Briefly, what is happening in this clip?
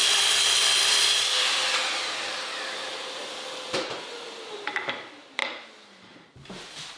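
Miter saw crosscutting a solid cherry table leg to length.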